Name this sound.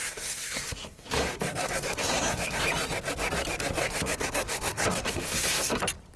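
slate ripper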